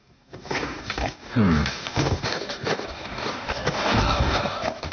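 A plastic Betamax cassette being slid out of a cardboard box and handled, starting about half a second in: cardboard and plastic rustling with light knocks. A brief low vocal murmur comes about one and a half seconds in.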